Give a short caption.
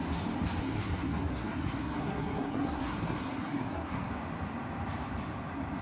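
PKP Intercity passenger train pulling out of the station past the platform: a steady rumble of the coaches rolling by, with runs of rapid wheel clicks over the rail joints.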